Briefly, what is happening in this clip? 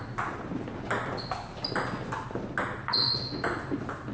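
Table tennis rally.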